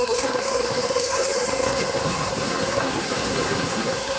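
FPV quadcopter's brushless motors and propellers whining at a steady pitch, with a rushing hiss of wind and prop wash, heard from on board the quad.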